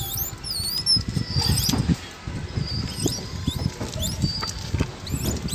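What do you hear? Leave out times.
Quick, high, wavering chirps of small creatures over low rustling.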